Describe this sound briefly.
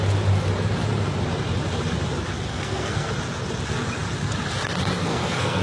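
Toyota 4x4 pickup's engine revving.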